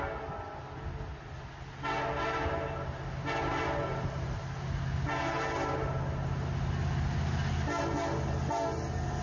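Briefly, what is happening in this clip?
Freight locomotive's air horn, a multi-note chord, sounds four separate blasts, the first the longest.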